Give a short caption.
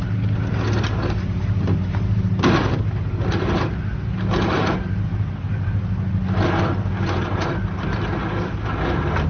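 Steel winch cable being pulled by hand off a free-spooling Warn winch drum, with irregular clicks and scrapes as the cable pays out, over a steady low hum.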